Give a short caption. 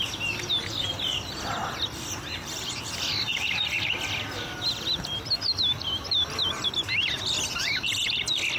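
Caged towa-towa, a Guyanese seed finch, singing.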